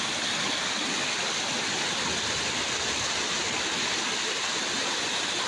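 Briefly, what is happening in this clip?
Fast floodwater rushing and churning across a submerged road: a steady, even rush of water.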